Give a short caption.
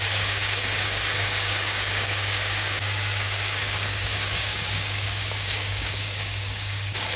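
Crumbled sausage and chopped onion sizzling in a frying pan while a wooden spatula stirs them.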